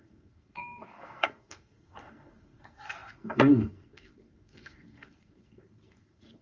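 Meal sounds: scattered light clicks and taps of chopsticks and a spoon against ceramic bowls and a plate, with chewing, and one brief vocal sound about halfway through.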